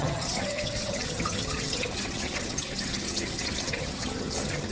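Tap water running steadily onto sorrel leaves being rinsed by hand in a stainless steel colander.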